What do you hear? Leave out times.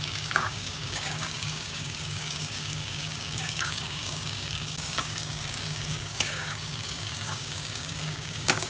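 Steamed lemon pieces sizzling in hot spiced oil in a pan as they are stirred in.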